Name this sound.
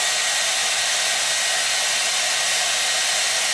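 hair dryer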